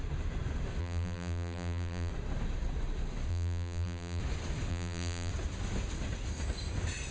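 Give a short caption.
Freight cars of a manifest train (coal hoppers, tank cars and boxcars) rolling past: a steady rumble of steel wheels on rail with clickety-clack over the rail joints.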